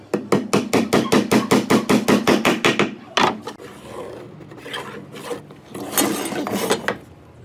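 Claw hammer tapping quickly on a pine-board cabinet, about six even strikes a second for some two and a half seconds, then one more single knock. A short scraping rub follows near the end.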